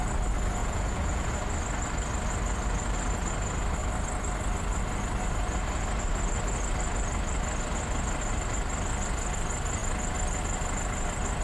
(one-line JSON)
{"title": "cologne, breslauer platz, bus station", "description": "at the main bus station, a bus driving in and standing with running engine\nsoundmap nrw - social ambiences and topographic field recordings", "latitude": "50.94", "longitude": "6.96", "altitude": "54", "timezone": "Europe/Berlin"}